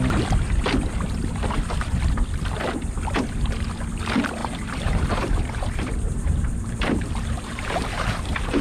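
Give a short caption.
Wind buffeting the microphone over water sloshing around a kayak.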